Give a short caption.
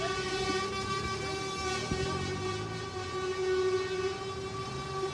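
Truck air horns sounding almost continuously as a convoy of trucks sets off, one held tone with overtones over the running of the engines.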